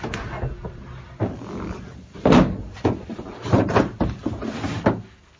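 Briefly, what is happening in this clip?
Several irregular knocks and thumps.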